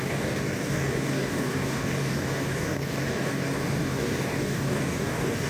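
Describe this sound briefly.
Emerson Quiet Kool 19,000 BTU window air conditioner running, heard from its outdoor side: a rotary compressor's steady low hum under the even rush of the condenser fan, a mean-sounding compressor for a rotary.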